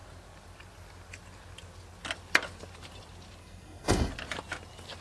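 Hands tearing apart a piece of boiled chicken: scattered small clicks and snaps, the loudest a short burst just under four seconds in.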